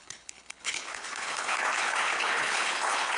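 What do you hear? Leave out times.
Audience applause.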